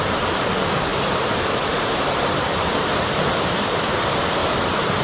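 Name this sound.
stream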